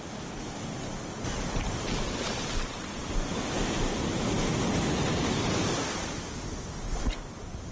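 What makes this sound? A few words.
ocean surf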